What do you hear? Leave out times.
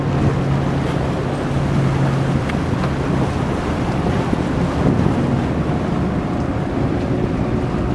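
Pershing 92 motor yacht passing under power: its diesel engines run with a steady low drone over the rush of its wake and the surf.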